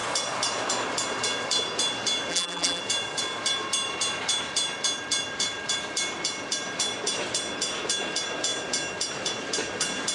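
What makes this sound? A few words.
freight train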